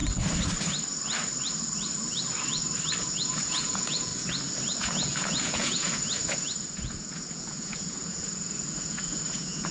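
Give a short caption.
Insects droning with a steady high-pitched tone.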